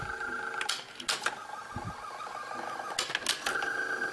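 Early-1980s Hitachi top-load VCR mechanism running with a steady motor whine, broken by sharp mechanical clicks at uneven intervals. The motor is misbehaving, which the owner suspects is slippage in its worn rubber drive.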